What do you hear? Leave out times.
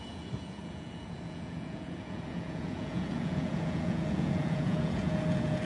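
ÖBB passenger train with a class 1144 electric locomotive rolling slowly past: a steady rumble of wheels on rail, with sharp clicks as the wheels cross rail joints and points and a thin squeal from the wheels.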